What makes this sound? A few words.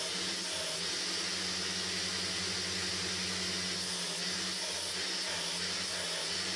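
belt sander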